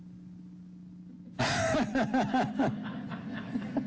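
A steady low hum on the room's audio feed, then about one and a half seconds in, a group of people in the meeting room break into laughter and chuckling that fades toward the end.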